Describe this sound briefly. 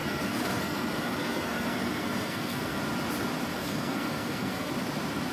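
Casters of an engine stand carrying a VW engine rolling across the shop floor.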